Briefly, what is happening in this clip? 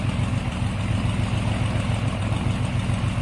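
Biplane's piston engine running steadily: a low, even drone with a fast regular pulse.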